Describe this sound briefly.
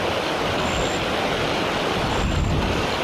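Steady wind noise on the microphone.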